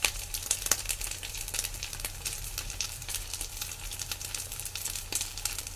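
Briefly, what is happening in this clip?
Cheese-filled rice balls frying on an electric skillet: a steady sizzle dotted with many small crackling pops, over a low hum.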